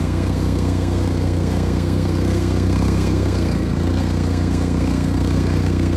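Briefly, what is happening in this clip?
A motor vehicle's engine running steadily, a constant low drone, with a few clatters and knocks now and then.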